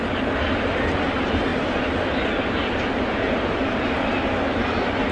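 Steady murmur of a ballpark crowd, heard through the radio broadcast's crowd microphones.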